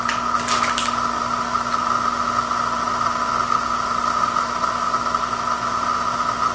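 Steady hiss with a constant electrical hum, and a few faint clicks about half a second to half a second in from handling the Blu-ray disc.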